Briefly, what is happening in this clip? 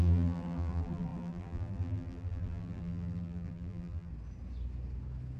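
A car engine running with road noise, a low steady hum that slowly gets quieter.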